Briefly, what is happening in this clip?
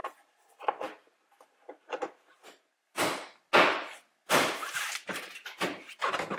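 Plastic rear quarter trim panel in a Toyota RAV4's cargo area being fitted back into place by hand: irregular knocks, taps and plastic scraping against plastic, with a few brief pauses.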